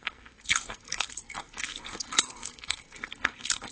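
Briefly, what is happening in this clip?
Close-miked chewing and biting of chewy, crumb-coated Korean rice cake (tteok): a dense, steady run of small mouth clicks and snaps.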